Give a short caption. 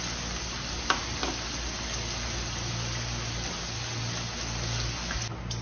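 An egg and bacon strips frying in oil in a nonstick pan.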